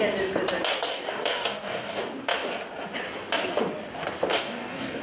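Hard-soled footsteps on a wooden stage floor: sharp single clicks, roughly one a second, over a quiet hall.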